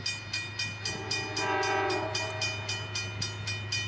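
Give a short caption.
Grade-crossing warning bells ringing rapidly and steadily as an approaching diesel locomotive sounds its horn in five separate chord blasts.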